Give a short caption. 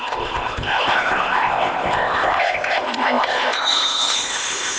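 Sideline spectators at a youth football game shouting and cheering during a play, many high voices overlapping, with no words standing out.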